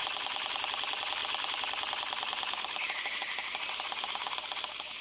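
Small aluminium wobble-type (oscillating-cylinder) model steam engine running fast on compressed air: a rapid, even chuffing of exhaust puffs with light mechanical clatter. It gets slightly quieter near the end.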